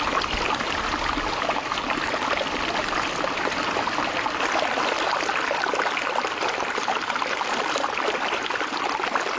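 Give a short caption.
Shallow rocky stream running over stones.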